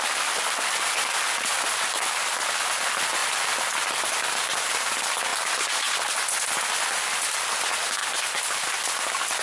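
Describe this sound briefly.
Heavy, steady rain pouring onto a wet wooden deck.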